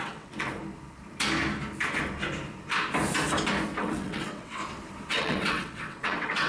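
Thin screwdriver working inside a steel IKEA Helmer drawer cabinet, pushing up the small sheet-metal pins that lock the lid: a series of metallic clicks and knocks, four of them loud and sharp, a second or two apart, with lighter clicking and scraping between.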